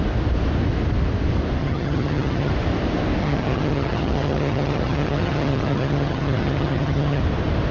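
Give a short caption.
Steady rushing noise of wind buffeting the microphone over ocean surf, with no distinct events.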